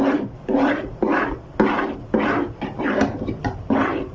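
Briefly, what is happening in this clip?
Metal ladle knocking and scraping in a metal pot of thick kidney bean curry. Scattered taps come first.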